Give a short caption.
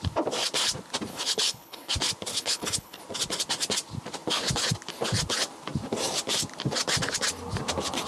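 Yellow plastic spreader scraping fine putty thin across a car bonnet, in short, irregular strokes with a few louder scrapes.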